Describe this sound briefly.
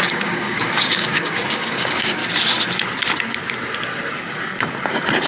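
Tri-ang model railway trains running on the layout's track: a steady rushing hiss of the wheels and motors with scattered small clicks and rattles as the stock passes over the rail joints and points.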